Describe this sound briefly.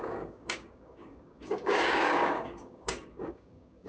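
Small magnetic balls being handled.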